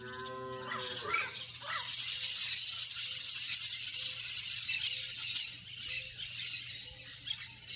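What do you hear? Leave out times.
Turquoise-fronted parrots giving harsh squawks over a steady high-pitched buzz.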